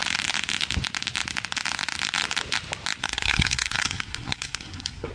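Ground firework spraying sparks, a dense crackling with a hiss behind it. About three and a half seconds in it thins to scattered pops and dies out near the end.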